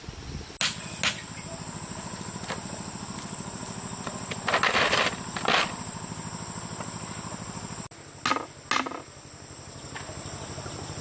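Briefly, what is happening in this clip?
Hammer blows on a bamboo frame.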